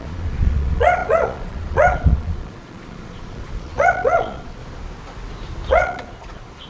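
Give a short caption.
A dog barking: about a dozen short barks, several in quick pairs, spread across the stretch.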